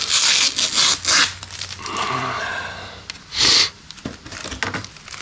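Blue protective plastic film being peeled off a new door sill protector: a run of short ripping pulls in the first second or so, a softer rasp of film coming away, and one more pull just before the four-second mark.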